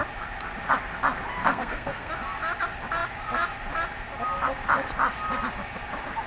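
Domestic geese and ducks calling, a rapid run of short honking calls.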